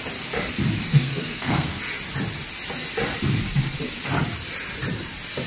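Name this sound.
mask machine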